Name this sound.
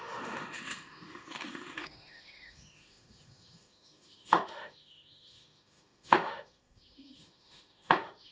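knife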